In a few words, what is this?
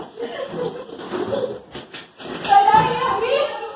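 voices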